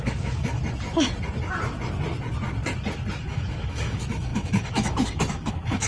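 Two pet foxes play-wrestling, with quick panting breaths and scuffling throughout and one brief squeak about a second in.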